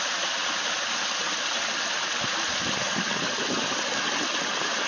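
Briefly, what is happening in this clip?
Water from a pondless waterfall spilling over several stacked-stone ledges into a shallow rock basin: a steady splashing rush.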